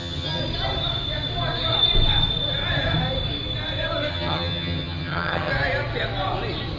In the Small Square, Square in front of the community, Traffic Sound